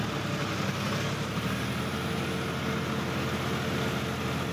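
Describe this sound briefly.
Sonalika DI-50 RX tractor's diesel engine running steadily under load, pulling through a flooded, muddy rice paddy. Its pitch sags and picks up again a few times.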